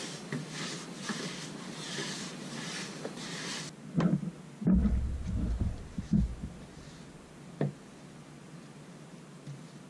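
Paintbrush stroking lime whitewash onto plywood, a scratchy swish repeated about two or three times a second. It is followed by a few sudden low thumps, the loudest about five seconds in, and then faint, quieter brushing.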